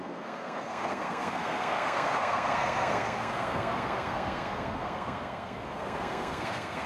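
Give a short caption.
Motorway traffic, lorries and cars passing below: continuous tyre and engine noise that swells as each heavy vehicle goes by and eases between them.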